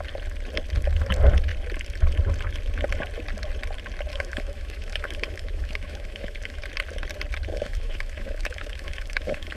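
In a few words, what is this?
underwater ambience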